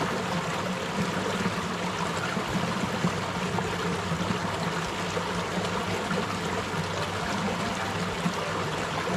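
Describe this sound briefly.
Shallow stream running over rocks and pebbles, a steady rush of water.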